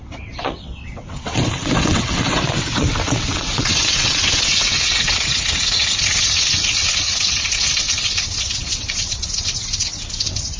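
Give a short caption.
A 2-litre bottle of diet cola erupting after Mentos are dropped in.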